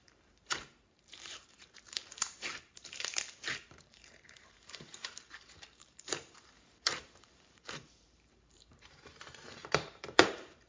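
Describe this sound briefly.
Large mass of mixed slime with foam beads being squished and kneaded by hand, giving a dense run of sticky crackles, clicks and pops as air pockets burst.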